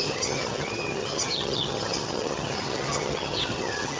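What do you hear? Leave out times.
Small garden birds twittering and calling with scattered short chirps.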